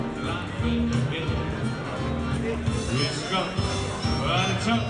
courtyard between the races, jazz band
the city, the country & me: may 5, 2013
5 May 2013, 16:30